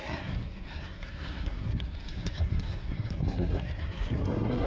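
Wind buffeting the action-camera microphone during a downhill mountain-bike run, with a steady low rumble of tyres over rough ground and scattered clicks and rattles from the bike.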